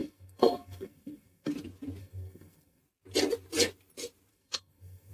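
Metal slotted spatula scraping and knocking against a steel pot, several short strokes, as ground spices are stirred and fried in hot oil.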